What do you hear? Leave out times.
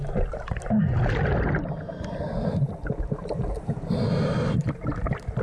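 Scuba regulator breathing underwater, heard through the camera's housing: a constant rumble of exhaled bubbles.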